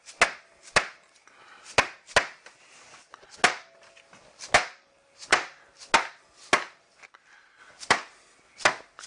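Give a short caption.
A rubber mallet knocking on a wooden panel board, a string of sharp, irregular knocks to loosen the stapled board.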